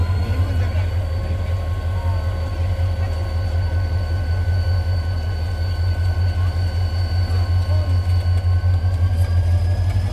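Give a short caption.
Korail diesel locomotive's engine rumbling as it hauls a train along the platform, growing louder as it draws near.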